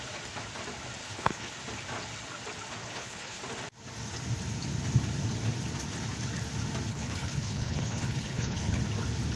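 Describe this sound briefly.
Steady rain hissing in a thunderstorm.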